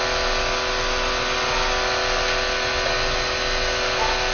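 Steady electrical hum with a constant hiss, unchanging throughout, with no distinct knocks or clatter.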